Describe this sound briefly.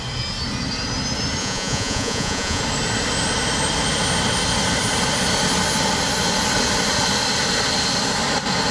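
Bell 429 helicopter's turbine engines starting up as the main rotor spins up.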